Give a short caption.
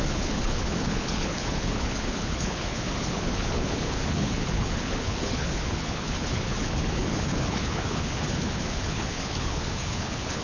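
Thunderstorm: steady rain falling.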